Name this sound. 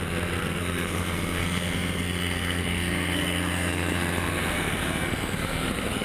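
paramotor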